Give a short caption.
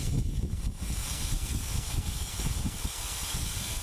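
Wind buffeting the microphone of an onboard camera on a bicycle at race speed: a loud, constant rush, a fluttering low rumble with a steady hiss over it.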